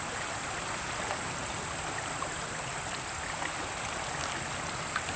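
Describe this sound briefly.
Steady rush of a river flowing over rocks, with a constant high insect drone above it.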